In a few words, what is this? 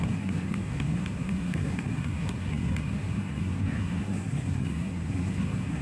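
background hum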